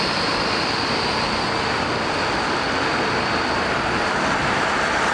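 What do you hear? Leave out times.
Street traffic: buses and cars passing on a wet road, a steady hiss of tyres and engines.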